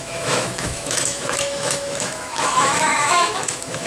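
Fork scraping and clicking against a plastic mixing bowl as thick banana batter is stirred, faint and irregular. A faint child's voice sounds in the background about two-thirds of the way through.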